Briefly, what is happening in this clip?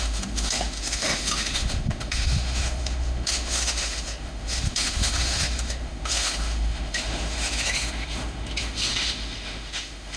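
Metal hoe scraping and chopping into crushed stone aggregate, with stones clinking and rattling in irregular strokes and a few sharp knocks.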